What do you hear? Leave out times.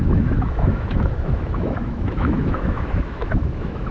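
Kayak paddle strokes dipping and splashing in the creek water, with water dripping off the blades, over a heavy rumble of wind buffeting the action camera's microphone.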